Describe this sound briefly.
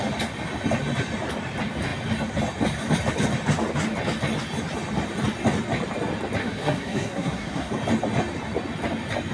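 Electric passenger train's coaches passing close by, the wheels clattering over the rail joints with a steady rumble and clickety-clack.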